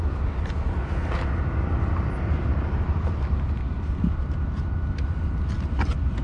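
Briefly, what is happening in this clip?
Steady low outdoor rumble, with a few light clicks and rustles as food and drinks are packed into a mesh bag at a car's open cargo area.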